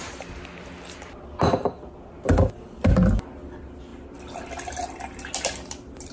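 Three loud clunks in the first half, then iced coffee poured from a plastic bottle into a glass mason jar over ice, a trickling pour ending with a click.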